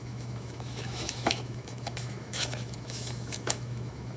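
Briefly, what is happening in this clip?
Glossy Topps Chrome trading cards being handled and slid through by hand: a few faint, scattered clicks and rustles, over a low steady hum.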